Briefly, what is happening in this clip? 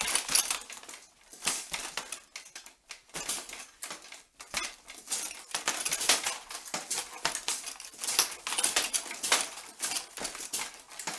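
Boxing against a Universal Punch Back machine with a heavy bag: a fast, continuous run of knocks and slaps as gloves hit the bag and the machine's padded punch arms swing in and strike the boxer's gloves and guard.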